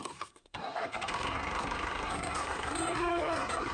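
A motor starts up about a second in and then runs steadily with a fast, even low pulse. Around three seconds in, a tone rises and falls once.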